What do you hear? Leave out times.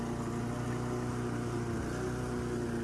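8.5 hp Briggs & Stratton pressure-washer engine on a homemade push mower, running steadily at an even speed while cutting grass.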